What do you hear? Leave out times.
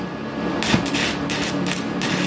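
Stick (MMA) welding arc from a MultiPro MMA 200 G-JB IGBT inverter welder burning a 4 mm electrode, crackling and sizzling steadily.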